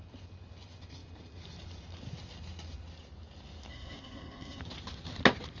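Ouessant sheep shuffling and pawing through dry leaf litter, a faint crackling and rustling, with one sharp knock near the end.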